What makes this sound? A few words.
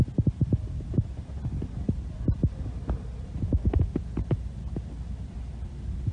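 handling noise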